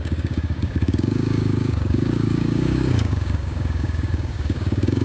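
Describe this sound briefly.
GPX FSE 250 E dual-sport motorcycle's 250 cc engine running under way, its revs dipping and picking up again several times as the throttle is worked.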